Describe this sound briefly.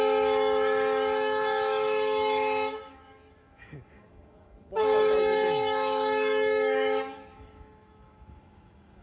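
A train horn sounding two long, steady blasts of several tones at once.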